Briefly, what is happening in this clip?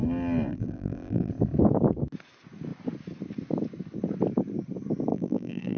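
A baby hippo's low, moo-like bellowing distress calls, repeated several times as a lion bites it, over continuous rough scuffling noise from the struggle.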